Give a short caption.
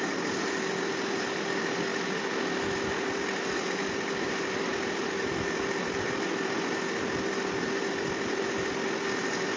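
Steady mechanical hum with a constant pitched drone and an even hiss, unchanging throughout.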